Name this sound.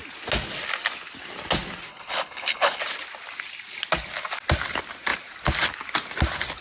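knocks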